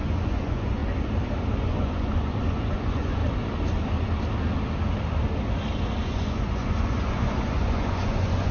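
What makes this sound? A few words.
bus engine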